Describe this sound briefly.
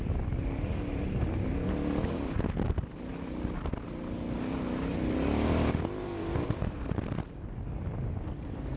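KTM 990 Adventure R's V-twin engine running as the bike rides a gravel track, the throttle rising and easing off, with a few brief dips in the engine note.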